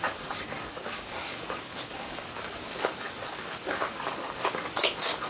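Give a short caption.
Newborn Doberman puppies nursing from their mother.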